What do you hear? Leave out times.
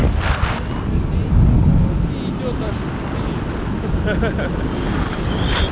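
Wind buffeting the camera microphone as a tandem paraglider flies.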